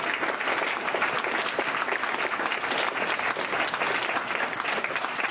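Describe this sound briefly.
Audience applauding.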